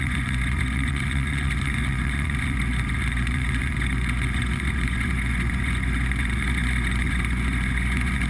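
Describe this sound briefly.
BBV2+2 hovercraft running steadily at speed over ice: a loud, even engine and fan drone.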